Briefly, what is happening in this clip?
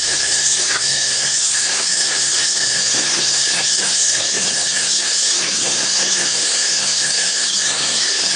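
Battery-powered string trimmer running steadily, a high-pitched motor whine over the hiss of the spinning line cutting through long grass.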